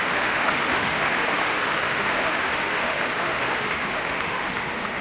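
Audience applauding, a steady even clapping that slowly fades toward the end.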